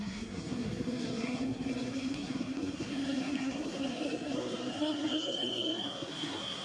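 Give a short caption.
De Havilland Goblin turbojet of a DH.115 Vampire T55 starting up.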